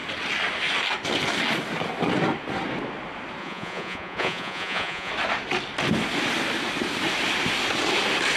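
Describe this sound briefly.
Snowboard knocking and scraping on packed snow and a metal handrail during a rail slide: a run of sharp clacks over a scraping hiss.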